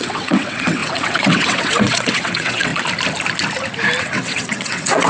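Kayak paddle blades dipping into lake water, with a few sharp splashes about half a second, a second and a half and two seconds in, and water trickling off the blades in between.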